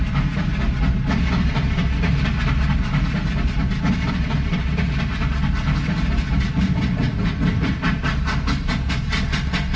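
Steam train running: a steady low rumble with hiss, and a fast rhythmic beat that grows clearer in the second half.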